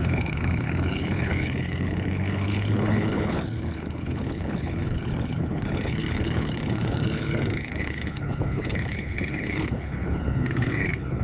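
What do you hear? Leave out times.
Off-road engines running at speed on a dirt trail: the engine of the vehicle carrying the camera, close and loud, with a dirt bike ahead. The engine note swells and eases with the throttle several times.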